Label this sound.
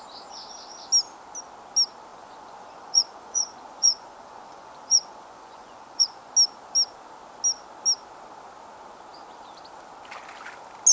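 kingfisher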